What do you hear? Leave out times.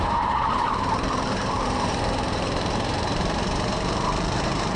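Go-kart engine running hard at racing speed, heard from on board the kart, its pitch slowly rising and falling through the lap.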